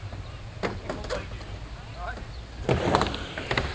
Norway, Oslo, skatebord, skatepark, binaural